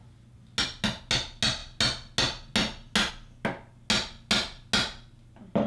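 A claw hammer striking the handle of a red-handled tool held against a small white plastic device, in a quick series of sharp taps, about three or four a second, starting about half a second in, with a short pause and a few more strikes near the end. The taps are driving the tool into the plastic to crack the case open.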